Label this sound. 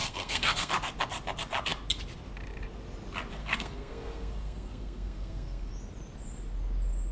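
knife cutting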